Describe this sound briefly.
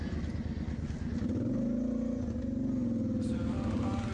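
Kawasaki KFX 700 quad's V-twin engine running hard over sandy off-road ground, the throttle opening and closing.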